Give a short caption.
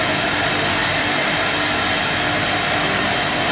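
Jam-jar filling and conveying machinery running.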